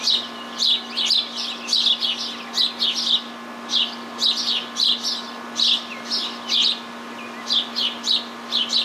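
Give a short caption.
Songbirds chirping.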